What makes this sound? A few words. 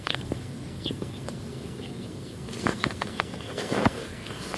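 chicken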